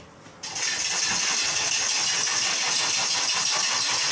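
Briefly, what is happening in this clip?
JET wood lathe turning a large bowl blank while a gouge cuts it, making a loud, steady scraping noise.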